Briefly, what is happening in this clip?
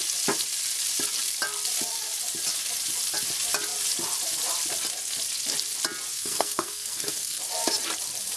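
Aromatics (lemongrass, galangal, lime leaves) frying in oil in an aluminium pot, a steady sizzle with frequent clinks and scrapes of a metal ladle stirring against the pot.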